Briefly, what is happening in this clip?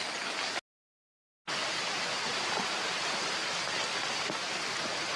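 Steady rain falling in forest, an even hiss with scattered sharp drip ticks.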